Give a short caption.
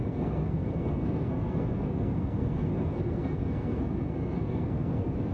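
Steady cabin noise inside an Airbus A321 airliner descending on approach: a low engine and airflow rumble with a faint steady whine over it.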